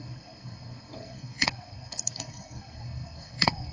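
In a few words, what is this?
computer mouse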